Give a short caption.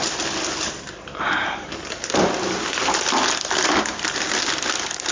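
Plastic packaging bags crinkling and rustling as they are handled, with cardboard packaging shifted and knocked, in irregular bursts with short pauses.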